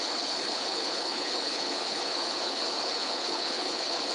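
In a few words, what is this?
hiss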